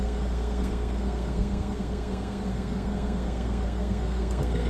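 Steady room hum of running fans and electrical equipment, with a few faint clicks near the end.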